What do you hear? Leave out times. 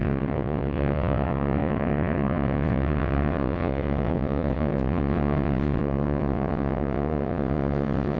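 Boeing 737-200 Advanced's Pratt & Whitney JT8D turbofan engines running at high power on the takeoff roll.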